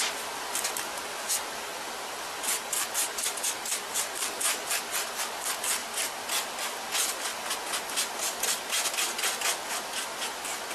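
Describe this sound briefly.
Newspaper strips crinkling and rustling under the fingers as they are pressed and smoothed onto a paper mache figure.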